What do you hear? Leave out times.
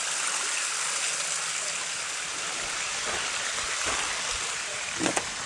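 Steady rushing hiss of a flowing creek, with a few sharp clicks.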